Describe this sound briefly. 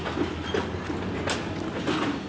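Loaded freight train's covered hopper cars rolling past, their steel wheels clattering and knocking irregularly on the rails over a steady rumble, with a few brief higher scraping sounds.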